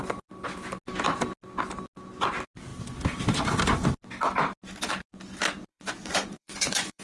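Plastic drink bottles and containers knocking down one after another into clear plastic fridge organizer bins, a quick run of sharp taps and clunks. There is a longer scraping slide about midway through, as a bin is pushed onto a fridge shelf.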